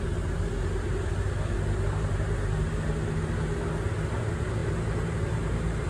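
Airport people-mover train running at speed through a tunnel, heard from inside the car: a steady rumble with a low hum.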